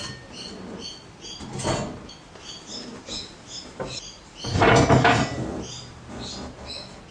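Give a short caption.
Wooden blocks and a sheet-metal blank knocking and clattering as they are set by hand into a shop press.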